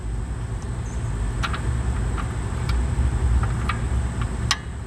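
A steady low rumble, with a few light metal clicks as the spindle washer is slid off the front wheel spindle of a drum-brake hub.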